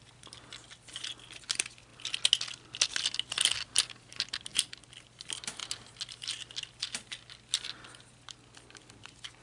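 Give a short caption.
Plastic parts of a Transformers action figure clicking and rattling as it is handled and transformed, many small irregular clicks with some handling rustle.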